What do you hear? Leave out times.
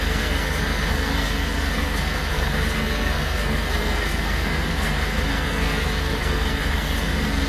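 Steady low hum under an even hiss of background noise, with no distinct events.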